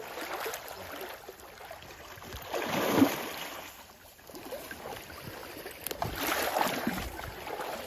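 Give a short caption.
Wading through a shallow river.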